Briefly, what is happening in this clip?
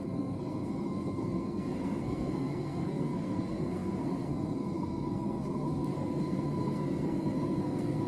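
Steady cabin noise inside an Airbus A320neo descending on approach: a low rush of airflow and engine noise with a thin steady tone above it.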